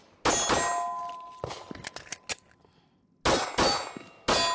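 PSA Dagger 9mm pistol firing during a timed drill: one shot about half a second in, a few quieter cracks, a pause of about a second, then a quick run of shots near the end. Several shots are followed by the ringing clang of a steel target being hit.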